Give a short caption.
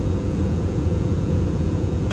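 Steady low rumble of a jet airliner's engines and rushing air, heard from inside the cabin as the plane climbs after takeoff.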